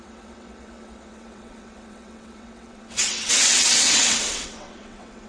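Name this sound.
air release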